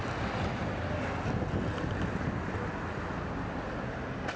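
Steady street traffic noise, with a single sharp click near the end.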